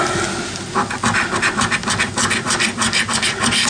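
A coin scraping the silver latex off a National Lottery scratchcard in many quick, short, faint strokes.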